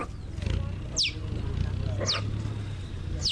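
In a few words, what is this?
animal calls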